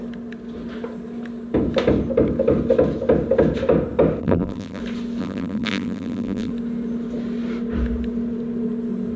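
Hammer blows on wood, about three a second for roughly three seconds starting about one and a half seconds in, over a steady low hum.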